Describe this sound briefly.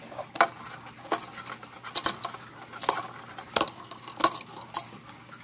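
Small plastic cup handled on a wooden table.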